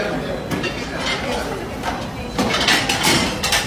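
Busy commercial kitchen: crew voices talking over the clink and clatter of china plates and cutlery being set down at the pass, with a run of sharper clinks in the second half.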